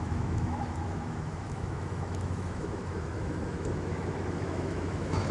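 Inline skate wheels rolling on an asphalt path, a steady rumbling hiss that gets harsher and a little louder about five seconds in.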